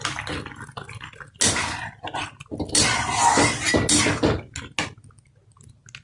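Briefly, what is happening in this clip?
A spatula scraping and stirring through thick curry in a kadai, in irregular strokes of scraping and clatter.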